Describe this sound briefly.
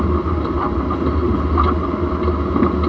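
Jeep driving, heard up close at the front axle: a steady rumble of tyres and running gear with frequent small knocks and rattles, getting gradually louder.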